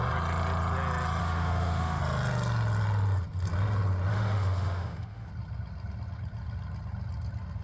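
Off-road race vehicle's engine running hard at high revs for about five seconds, with a short break about three and a half seconds in like a gear change, then dropping to a quieter, steady engine sound.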